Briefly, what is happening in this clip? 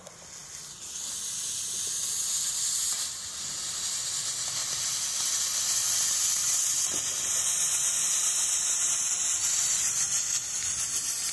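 Handheld yellow smoke flare burning with a steady hiss as it pours out smoke.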